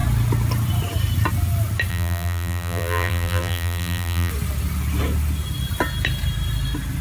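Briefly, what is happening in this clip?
Gulab jamun dough balls frying in hot oil in a metal kadai, a soft steady sizzle over a low rumble. A few sharp clicks come as the fried balls are scooped out with a wooden spoon and set on a ceramic plate.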